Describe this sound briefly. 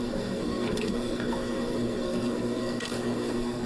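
Water trickling and dripping in a reef aquarium sump over a steady hum from the running pumps, with two faint clicks.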